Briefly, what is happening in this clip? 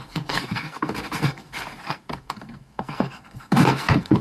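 Cardboard box and packaging handled by hand: irregular rustling, scraping and crinkling of cardboard flaps, paper and plastic wrap, with scattered sharp clicks and taps.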